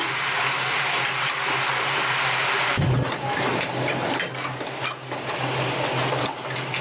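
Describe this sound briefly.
Automatic micro switch assembly machine running.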